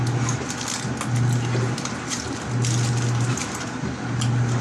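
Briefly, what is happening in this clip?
Chewing and mouth noises, with soft clicks and smacks, as a bite of beef shawarma is eaten.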